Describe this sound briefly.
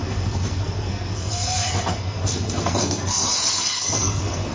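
Indian Railways passenger coaches of an express train rolling past close by, wheels clattering over the rail joints and points. Several bursts of high-pitched wheel squeal come through.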